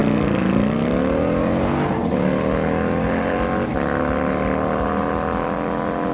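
Bagger motorcycle's V-twin engine accelerating hard, climbing in pitch through each gear with three upshifts a second or two apart.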